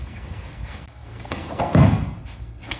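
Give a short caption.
Heavy thuds of bodies and hands hitting tatami mats as aikido pins and falls are worked.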